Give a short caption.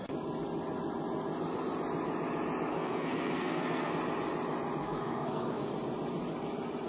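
Radio-controlled model dump truck driving.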